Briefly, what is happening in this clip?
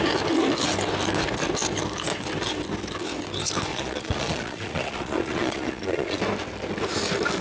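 Close-up chewing and crunching of raw vegetables and raw fish, with scattered sharp crunches.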